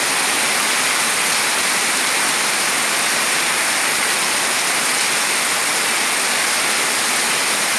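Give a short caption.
Very heavy rain pouring down in a steady, dense hiss, splashing onto water sheeting over a concrete floor and onto potted plants.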